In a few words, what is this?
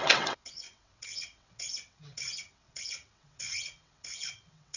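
thread tap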